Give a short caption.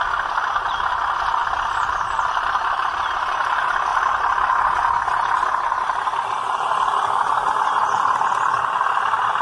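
The DCC sound decoder of a OO gauge model class 37 diesel locomotive plays the steady run of an English Electric diesel engine through a small onboard speaker.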